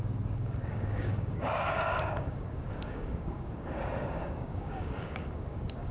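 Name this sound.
breathing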